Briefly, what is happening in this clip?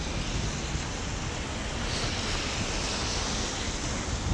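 Rainy city street ambience: a steady hiss of rain and tyres on wet road, with wind buffeting the microphone in uneven low rumbles.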